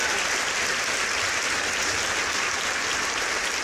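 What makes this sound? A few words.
applause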